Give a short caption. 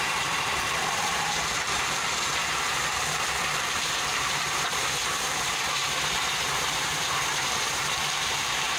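Steady running noise of a train at speed on electrified main-line track, heard from inside the driver's cab.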